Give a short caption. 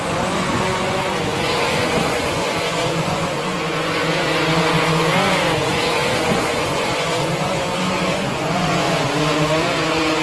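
Multirotor drone's propellers humming steadily with a whine, the pitch wavering slightly now and then.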